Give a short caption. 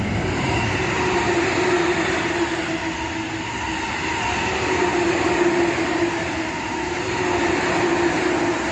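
Tokaido Line electric commuter trains passing at speed: a loud, steady rush of wheels and running gear with a hum that sinks slightly in pitch.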